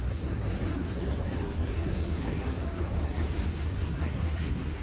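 Freight train cars rolling past close by: a steady rumble of steel wheels on the rails, with a faint high wheel squeal now and then.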